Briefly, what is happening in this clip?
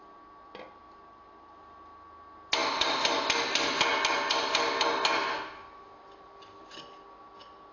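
Quick, even blows of a metal tool on a thin aluminium plate, knocking the slag off a fresh stick-electrode weld bead.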